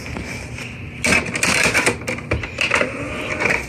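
Handling noise: a quick, irregular run of sharp clicks and knocks starting about a second in, with a few louder taps in the middle.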